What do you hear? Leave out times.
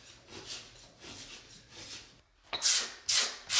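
Leather rubbed by hand with soft, irregular strokes.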